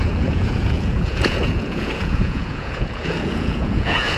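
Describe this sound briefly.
Wind buffeting the microphone over choppy water slapping and splashing against concrete pier pilings.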